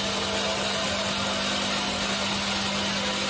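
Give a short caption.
Large Benso band sawmill cutting lengthwise through a hard teak log, running steadily: a constant hum under an even rushing noise from the blade in the wood.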